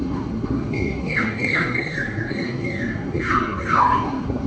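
A Jack Russell terrier whining, left home alone: a string of high-pitched whines, each falling in pitch, loudest near the end.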